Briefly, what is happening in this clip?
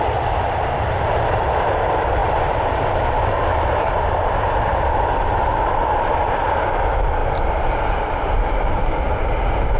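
Airbus A319 airliner's jet engines running as it rolls out along the runway after landing: steady jet noise with a strong band of engine whine, and a low rumble beneath.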